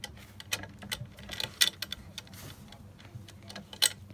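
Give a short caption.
Golden retriever puppies' claws clicking and pattering irregularly as they scamper over blankets and a wooden floor, with a steady low hum underneath.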